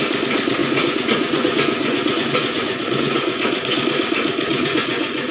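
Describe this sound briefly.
Domestic sewing machine running, stitching a seam with a fast, even clatter.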